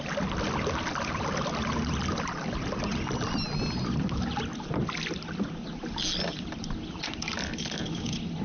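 Fishing kayak on calm water: a steady faint hiss with scattered small knocks and clicks of gear against the hull, the loudest a single sharp knock about five seconds in. A brief high chirp sounds a little after three seconds.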